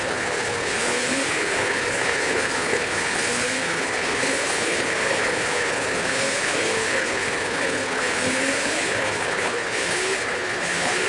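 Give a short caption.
Miniature air-cooled 87 cc V12 model engine running on methanol with 15% nitromethane, being revved.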